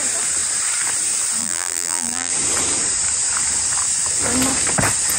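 Steady high-pitched chorus of rainforest insects, with a single sharp click a little after four and a half seconds in.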